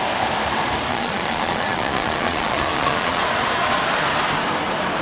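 Lionel electric toy train running on its track, a steady whirring rattle of motor and wheels on the rails.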